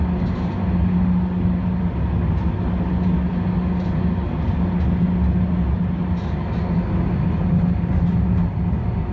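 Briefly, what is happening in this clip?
Vintage M-24 tram running, heard from inside the wooden car: a steady rumble of wheels on rail with a low hum and scattered clicks and rattles.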